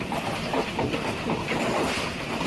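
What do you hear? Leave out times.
Tezgam passenger train running on the line, heard from its rear coach: a steady rumble of the carriages with irregular clicks of the wheels over the rail joints.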